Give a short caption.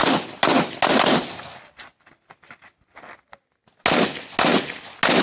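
Handgun fired in rapid strings during an IPSC practical-shooting stage.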